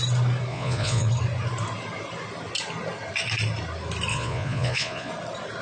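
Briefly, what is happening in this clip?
Thin clear plastic bag crinkling in irregular sharp crackles as hands grip and fold it.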